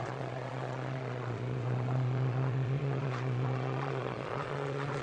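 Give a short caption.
Car engine revving up and down over and over as the car is driven in circles on snow.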